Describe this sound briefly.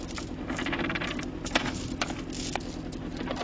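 Anchor chain being hauled up by hand, clinking and rattling irregularly as it is pulled over the bow and drops into the anchor locker, over the steady low hum of the boat's idling engine.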